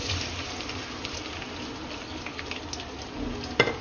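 Sliced onions dropped into hot vegetable oil set off a steady sizzle with scattered crackles. A sharp knock near the end.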